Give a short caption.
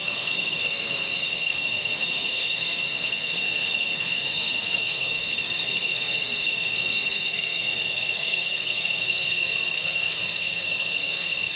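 MiG-29's twin RD-33 turbofans whining steadily at idle.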